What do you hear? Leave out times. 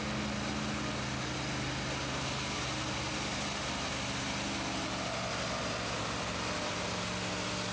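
Heavy off-road truck engine working hard on a hill climb.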